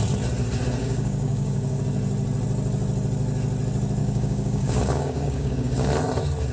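A car engine idling, heard at the exhaust: a steady, lumpy low pulse that starts suddenly, with two brief disturbances about four and a half and five and a half seconds in.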